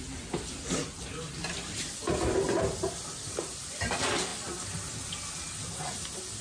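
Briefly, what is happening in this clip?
Eating at a dinner table: a fork scraping and clinking on a plate.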